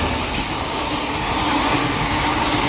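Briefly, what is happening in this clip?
Express passenger train passing at speed on the rails.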